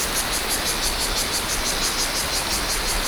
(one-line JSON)
{"title": "Guanshan Township, Taitung County - Walking along the stream", "date": "2014-09-07 11:13:00", "description": "Walking along the stream, Cicadas sound, Traffic Sound, Small towns", "latitude": "23.05", "longitude": "121.17", "altitude": "222", "timezone": "Asia/Taipei"}